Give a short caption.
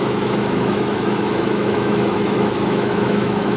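A small rice mill (huller) running steadily while hulling paddy. It gives a constant machine hum with a grinding rush of grain over it.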